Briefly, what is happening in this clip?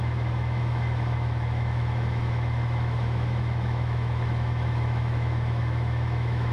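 Light single-engine aircraft's piston engine and propeller droning steadily, heard from inside the cockpit cabin, with a strong low hum.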